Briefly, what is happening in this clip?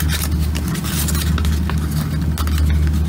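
Origami paper being folded and creased by hand: scattered light crinkles, rustles and soft clicks of the paper.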